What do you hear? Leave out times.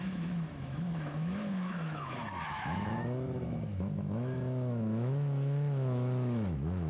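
Renault Clio Super 1600 rally cars' 1.6-litre four-cylinder engines at full throttle, the revs climbing and dropping again and again with gear changes and lifts through the corners.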